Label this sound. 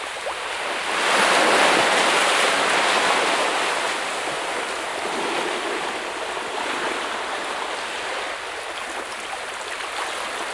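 waves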